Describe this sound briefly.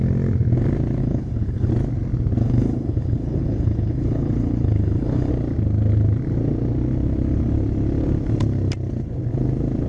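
ATV engine running steadily as the quad rides along a dirt trail, picked up from the rider's helmet.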